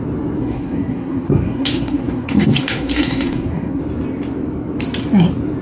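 Stiff album box being handled and its seal slit with a box cutter: a knock, then a quick cluster of clicks, taps and scrapes, with a few more scrapes and knocks near the end.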